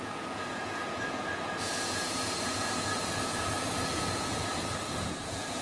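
RL-class diesel locomotives approaching at low speed: a deep engine rumble that grows a little louder, with a steady high whine over it. A hiss comes in about two seconds in.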